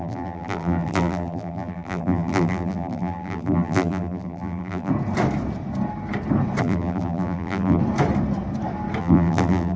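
Heavy-duty expanded metal mesh machine running: its flywheel-driven slitting blade strikes the sheet steel with a heavy clank about every second and a half, with lighter rattling clicks between strokes over a steady machine hum.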